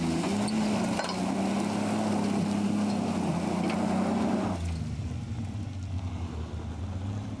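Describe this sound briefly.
Ford Ranger pickup's engine revving hard as it climbs a steep, loose dirt hill. The revs rise and waver.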